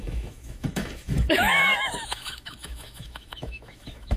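Soft thumps and patter of a cat scrambling over a bed after a laser dot, with a loud wavering cry about one and a half seconds in.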